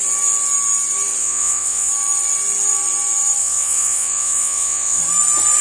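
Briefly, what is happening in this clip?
Small handheld spinner ball drone's propellers and motors whining steadily as it hovers.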